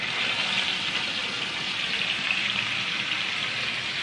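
Masala-coated fish pieces frying in hot oil in a steel pan: a steady, even sizzle.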